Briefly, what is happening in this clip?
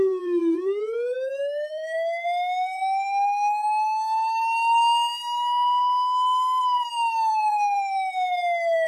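Smith & Wesson Magnum III police siren sounding a slow wail that rises and falls.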